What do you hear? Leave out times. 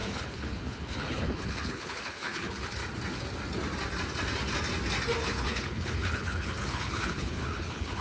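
Freight train tank cars rolling past at close range: a steady low rumble of steel wheels on the rails, broken by repeated sharp clicks.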